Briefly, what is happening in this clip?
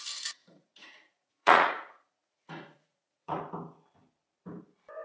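Workshop assembly knocks: steel brackets, bolts and a spanner clattering and knocking on a wooden lathe frame. A quick rattle of clicks opens it.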